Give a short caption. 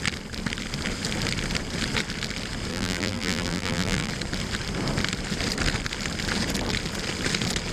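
Skis running fast over snow: a steady crackling hiss of the bases scraping and rattling on the snow surface.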